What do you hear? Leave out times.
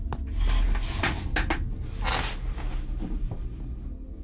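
Scattered sharp clicks and knocks, with a few short scraping or rustling sounds, as objects are handled, over a low steady hum.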